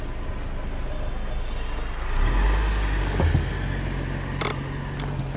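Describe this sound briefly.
Steady low rumble of wind and road noise while riding a Zero 10x electric scooter.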